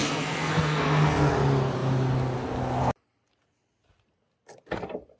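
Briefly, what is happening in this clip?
A car driving up the road toward the microphone.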